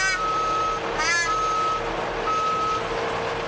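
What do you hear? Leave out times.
Skid steer engine running steadily, heard from inside the cab while the machine creeps forward.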